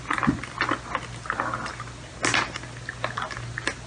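A dog chewing soft chew treats: faint, irregular wet chews and smacks, the loudest about two and a half seconds in.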